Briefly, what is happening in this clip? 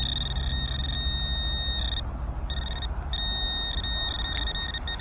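Metal detector giving its target tone: a steady high-pitched beep held in long stretches with short breaks, over a steady low rumble.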